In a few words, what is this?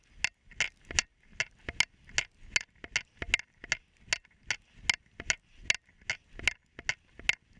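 footsteps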